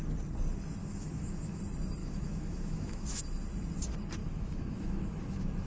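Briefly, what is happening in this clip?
Steady low road-and-engine rumble of a car heard from inside its cabin while driving.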